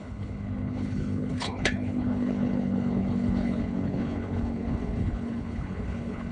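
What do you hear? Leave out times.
Motor vehicle engine idling with a steady low hum.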